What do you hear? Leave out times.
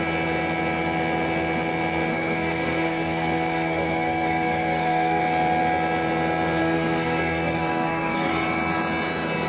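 Two-head electric pulveriser (flour mill) running steadily while grinding rice: a loud, even machine drone with several held whining tones that do not change.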